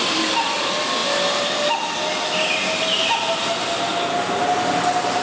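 Keihan 9000-series electric train pulling away from a station platform: a steady rushing noise of the cars with a motor whine that rises slowly in pitch as it gathers speed.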